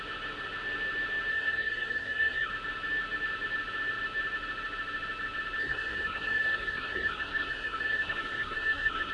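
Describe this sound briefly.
Radioteletype (RTTY) signal from a NASA Marine HF3 shortwave receiver's speaker. It is a continuous warble between two steady tones about 450 Hz apart, the mark and space of the frequency-shift keying, over a hiss of shortwave noise.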